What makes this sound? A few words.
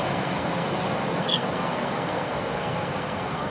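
engine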